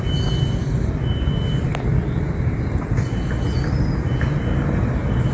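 Outdoor ambience: a steady low rumble, with faint short high-pitched chirps about once a second and a single sharp click about one and a half seconds in.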